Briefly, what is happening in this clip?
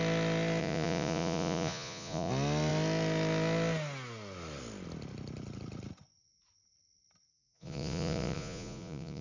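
Maruyama MB2300 23cc two-stroke brush-cutter engine running at high revs.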